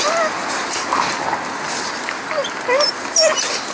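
Pit bull puppies whimpering: about five short, high whines with bending pitch, scattered through a few seconds.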